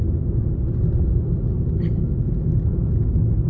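Steady low rumble of a car's engine and tyres on the road, heard from inside the cabin while driving, with one short hiss about two seconds in.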